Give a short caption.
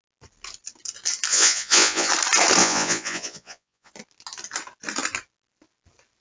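Foil wrappers of Panini Contenders baseball card packs being torn open and crinkled by hand.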